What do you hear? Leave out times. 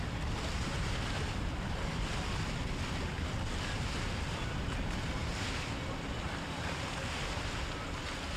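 A Formula cabin cruiser with outboard motors passing close by at low speed: the steady run of its engines and the wash of water along the hull, under heavy wind noise on the microphone.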